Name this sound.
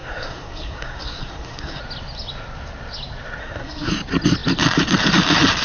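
ferro rod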